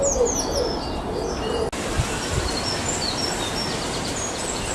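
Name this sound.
pigeon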